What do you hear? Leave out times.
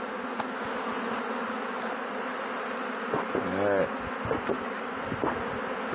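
Honeybees from a newly installed package colony buzzing steadily around the open hive.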